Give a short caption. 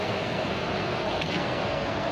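Steady machinery noise of a brush production workshop: an even hiss with a faint steady hum and a few light clicks.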